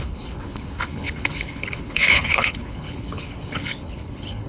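Scattered light clicks and taps, with one short scrape of about half a second a little over two seconds in: handling noise from fitting a replacement asphalt shingle and picking up a hammer.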